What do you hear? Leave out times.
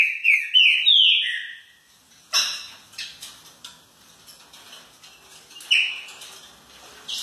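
Caged trinca-ferro (green-winged saltator) singing.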